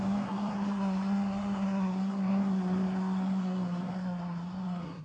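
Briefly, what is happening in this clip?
Modified pulling tractor running flat out as it hauls the weight sled down the track, a loud, steady, heavy engine note throughout.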